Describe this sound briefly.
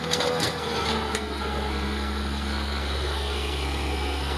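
Kobelco hydraulic excavator dumping a bucket of fill soil and rocks into a dump truck's bed.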